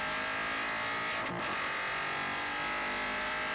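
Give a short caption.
Aston Martin GT4's V8 engine heard from inside the cockpit under hard acceleration, its note climbing, with two quick upshifts that briefly cut the sound.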